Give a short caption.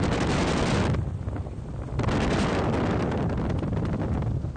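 Small plane's piston engine running steadily, heard inside the cabin, with two loud bursts of rushing noise.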